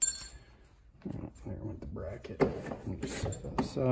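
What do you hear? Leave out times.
Small metal hand-tool work on ATV front suspension hardware.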